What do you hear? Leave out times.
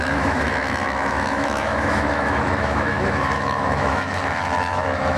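Several racing motorcycle engines running hard through a corner, their pitch rising and falling as the riders work the throttle and change gear, with the sounds of more than one bike overlapping.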